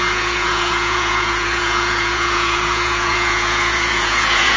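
Small handheld hair dryer blowing steadily: an even rushing of air with a steady motor hum underneath.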